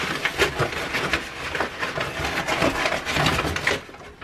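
Crumpled brown packing paper rustling and crackling in a cardboard box as a wrapped object is dug out of it; the rustling stops about three and a half seconds in.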